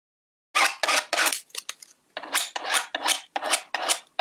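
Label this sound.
paint spreader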